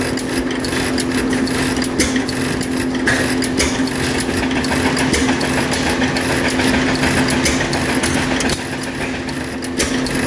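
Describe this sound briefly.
Antique hit-and-miss stationary gas engines running: a clatter of sharp, irregular clicks and pops over a steady hum.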